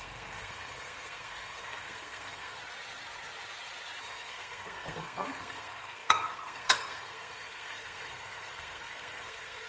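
Chicken frying in oil in a pan, a steady sizzle, as chopped onion and carrots are tipped in. Two sharp knocks about five and a half and six and a half seconds in, and stirring clicks at the end.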